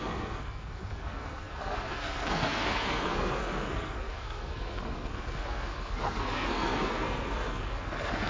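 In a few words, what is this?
sea waves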